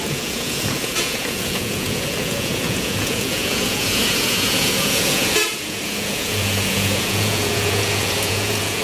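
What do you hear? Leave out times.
Steady rain hiss mixed with road traffic: vehicles passing and horns tooting.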